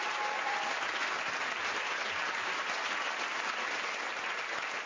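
Studio audience applauding steadily; a held tone fades out about a second in.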